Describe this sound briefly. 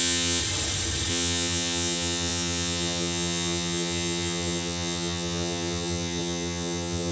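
A passenger train's coaches rolling slowly past the platform: a steady low rumble of wheels on rails.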